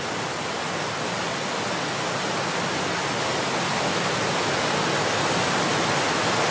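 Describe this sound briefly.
Stirling Falls, a 155-metre waterfall, pouring down close by as a steady rush of water noise. It grows gradually louder as the boat moves into its spray.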